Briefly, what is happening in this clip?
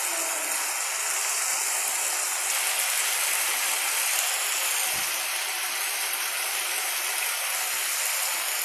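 Onion and tomato puree masala sizzling in hot oil in a kadhai: a steady frying hiss with a few faint pops. The tomatoes are frying down.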